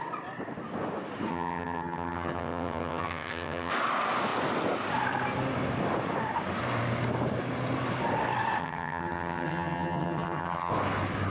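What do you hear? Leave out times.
Škoda Felicia's engine pulling hard while its tyres squeal several times in short spells as the car is flung through the tight turns of a cone slalom.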